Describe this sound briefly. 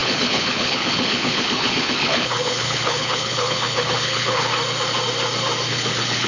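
Large bandsaw running and cutting a thick yellow cedar slab along a curve: a steady, loud noise of motor and blade in wood.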